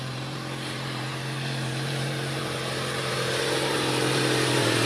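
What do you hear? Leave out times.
Case farm tractor's diesel engine running hard under load as it pulls a weight-transfer sled, growing louder.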